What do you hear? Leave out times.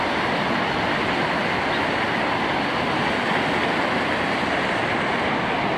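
Ocean surf breaking and washing up a flat sand beach, a steady rushing.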